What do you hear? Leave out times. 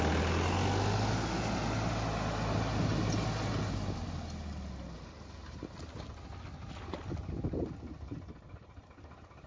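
Diesel tractor engine working under load in deep mud.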